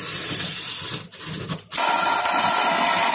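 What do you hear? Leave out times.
Sanding and rubbing on foam model parts, heard as a series of short scraping clips separated by sudden silent gaps.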